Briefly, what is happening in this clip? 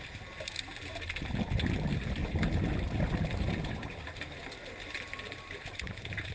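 Scuba diver's breathing through a regulator, heard underwater through a GoPro housing.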